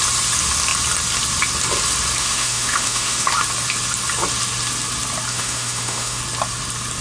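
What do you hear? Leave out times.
Chopped onions dropped into hot coconut oil in a pot.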